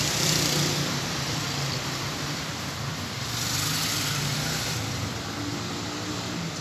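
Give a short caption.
Steady motor traffic noise: a low engine hum runs throughout.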